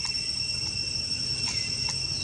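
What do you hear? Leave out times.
Steady high-pitched drone of insects, held at two fixed pitches.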